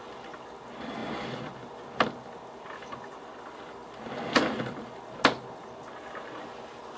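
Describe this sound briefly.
Sewer inspection camera's push cable being pulled back out of the pipe in repeated hand pulls.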